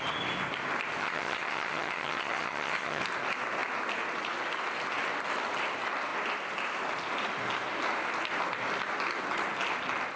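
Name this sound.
applause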